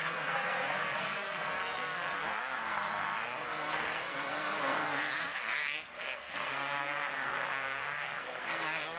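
Several two-stroke motocross bikes racing, their engines revving up and down through the gears in a buzzing, overlapping mix, with a brief drop in loudness about five and a half seconds in.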